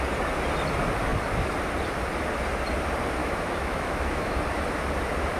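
Steady rush of churning water in a cruise ship's wake, over a continuous low rumble.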